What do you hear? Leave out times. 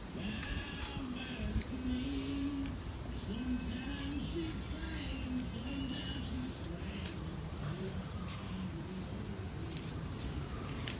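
Insect chorus: a steady, high-pitched drone that holds without a break.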